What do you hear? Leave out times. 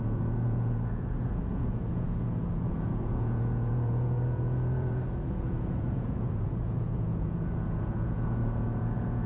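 Toyota GR Yaris's turbocharged three-cylinder engine being driven hard on a race circuit. The revs climb and drop back at gear changes.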